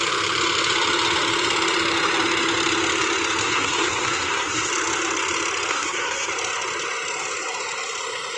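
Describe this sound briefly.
Yanmar rice combine harvester working: its diesel engine and cutting and threshing machinery make a steady, noisy din.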